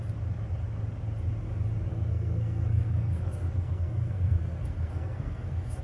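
A steady low rumble, like distant traffic or a running appliance, swelling slightly in the middle, with a few faint soft ticks over it.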